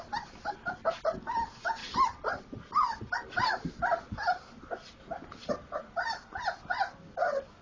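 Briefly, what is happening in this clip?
Four-week-old Labrador puppies vocalising as they play, many short high-pitched squeaks and whines in quick succession.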